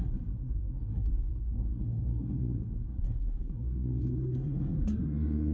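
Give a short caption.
Mk8 Ford Fiesta ST's 1.5-litre turbocharged three-cylinder engine through a Scorpion valved cat-back exhaust with the GPF deleted, heard from inside the cabin.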